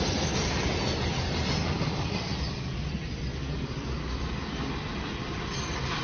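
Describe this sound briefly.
Freight train cars (boxcars and covered hoppers) rolling steadily past on the track: heavy low rumble of wheels on rail.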